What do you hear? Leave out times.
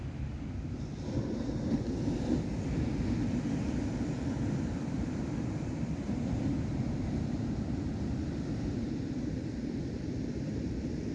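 Ocean surf breaking and washing up the beach as a steady rumble, with wind buffeting the microphone.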